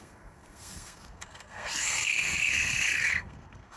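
Traxxas Drag Slash RC truck's brushless motor and drivetrain spun up while the truck is held in place: a whine that rises quickly in pitch, holds high and steady for about a second and a half, then cuts off suddenly.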